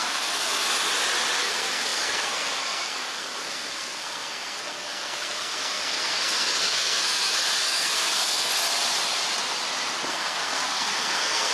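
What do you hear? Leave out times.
Road traffic.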